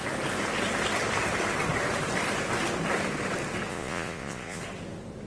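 Audience applauding, steady at first and then dying away over the last two seconds.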